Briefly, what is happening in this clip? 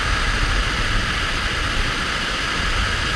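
Steady rushing of Lower South Falls, a waterfall heard from close up on the trail behind its falling curtain of water.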